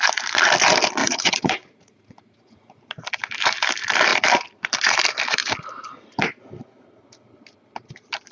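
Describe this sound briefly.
Foil trading-card pack wrappers being torn open and crinkled, one pack after another.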